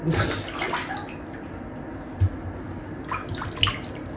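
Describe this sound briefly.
Water splashing and sloshing in a bathtub as hands and a small puppy move in shallow bathwater during a wash.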